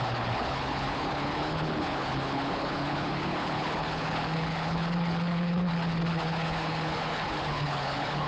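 Race car engine running hard under full throttle, its pitch climbing and dropping repeatedly as it revs and shifts, very loud and distorted.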